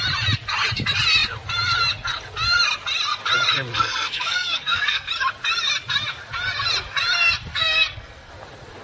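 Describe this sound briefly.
Predator game call playing a bird distress sound.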